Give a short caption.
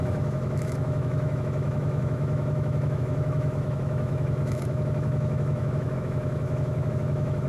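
Engine idling steadily with a low, even hum.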